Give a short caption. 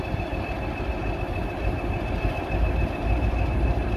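Class 20 diesel-electric locomotive's engine running, a steady rumble with a high whine held throughout.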